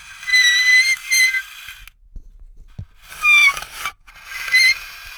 Sound effects > Objects / House appliances
Soap tray sliding (annoying sound)
Subject : Sliding a plastic soap tray against the bathroom sink, to make this stringent/strident sound. Date YMD : 2025 04 22 Location : Gergueil France. Hardware : Tascam FR-AV2, Rode NT5 Weather : Processing : Trimmed and Normalized in Audacity.
stringent, strident, soap-tray, screetching, NT5, fr-av2, rubbing, plastic, tascam, moving, rode